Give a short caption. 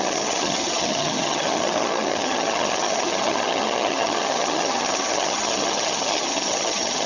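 Saab 340 turboprop airliner taxiing close by, both engines running steadily: an even propeller drone with a thin, high turbine whine above it.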